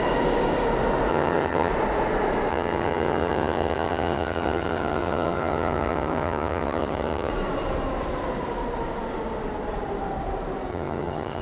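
New York City subway train slowing down: its motor whine falls steadily in pitch over the running rumble of the train, the sign of a train braking into the station.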